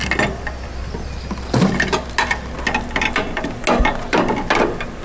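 A series of irregular clicks, knocks and rattles from a homemade sheet-metal shroud being handled and opened on the front of a window air conditioner unit.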